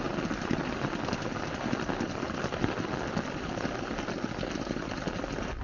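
Rain pattering, with a thin stream of water from an overhead pipe splashing into a puddle: a dense, even patter full of rapid small ticks. It drops away shortly before the end.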